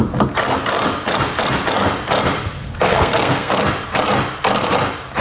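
Cordless Milwaukee impact driver with a 10 mm socket hammering in several short runs with brief pauses, backing out bolts.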